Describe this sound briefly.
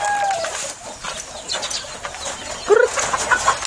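A chicken clucking.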